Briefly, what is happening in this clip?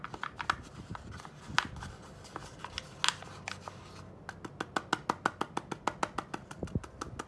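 Fingers tapping and rubbing a paper cone funnel of toner powder set in a laser toner cartridge, shaking the powder down into it: scattered taps and paper rustle.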